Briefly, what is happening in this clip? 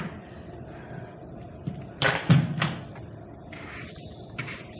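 Hard knocks on the floor.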